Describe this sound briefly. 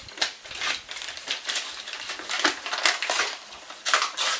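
Box cutter scraping and slicing through packing tape and cardboard on a shipping box, a run of sharp clicks and scrapes.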